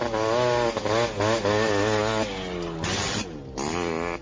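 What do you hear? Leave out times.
Yamaha RX two-stroke motorcycles revving hard as they ride past one after another, the engine note climbing and falling several times with brief lulls between bikes.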